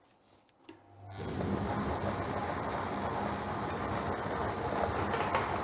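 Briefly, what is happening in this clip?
Lottery draw machine.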